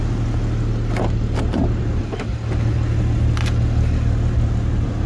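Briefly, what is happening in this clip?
Steady low rumble of a car engine idling.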